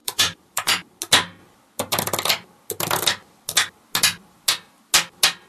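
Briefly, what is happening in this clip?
Small neodymium magnetic balls snapping together with sharp, irregular clicks, often in quick clusters, as blocks and rows of balls are set into place. A few duller, longer rustles come in between.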